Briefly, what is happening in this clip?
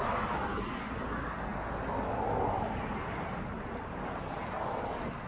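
City road traffic: cars and other vehicles driving past on a multi-lane road, their tyre and engine noise rising and falling as each one passes, over a steady low rumble.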